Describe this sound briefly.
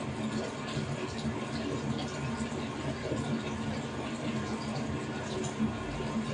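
Water running steadily, with many small bubbling ticks over the rush.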